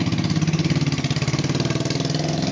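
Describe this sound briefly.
150cc shifter kart engine running and revving up and down as the kart pulls away and drives off, its pitch rising and falling with throttle and gear changes. The engine is running super lean, which the builder says makes it backfire a lot and lack power.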